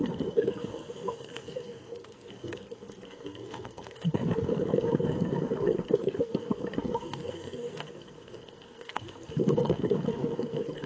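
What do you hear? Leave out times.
Shallow seawater surging back and forth, heard underwater.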